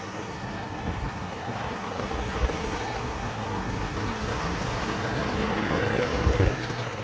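A motor vehicle driving past on the street, its engine and tyre noise building to a peak about two-thirds of the way through and then easing off.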